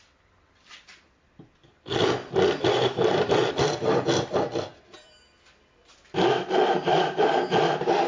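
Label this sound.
hand saw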